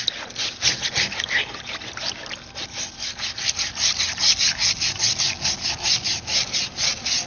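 Stiff nylon-bristle scrub brush scrubbing a rusty steel motorcycle rear strut submerged in Evapo-Rust in a plastic drain pan: quick back-and-forth strokes, about four a second, swishing the liquid. The rust, loosened by a day's soak, is being brushed off.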